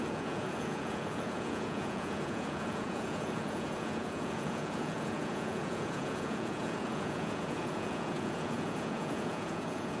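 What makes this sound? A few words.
lathe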